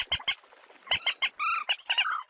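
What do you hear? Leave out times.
Common moorhens giving fighting calls: a rapid, uneven run of short, sharp clucking and croaking notes, one after another.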